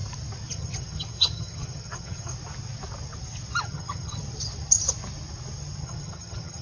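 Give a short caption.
Outdoor ambience: a steady high insect drone with scattered sharp clicks and a few brief high rising squeaks.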